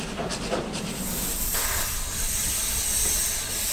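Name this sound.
steam railcar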